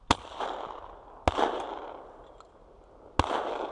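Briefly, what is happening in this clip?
Three shotgun shots.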